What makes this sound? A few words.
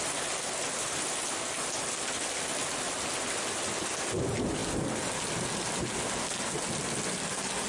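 rain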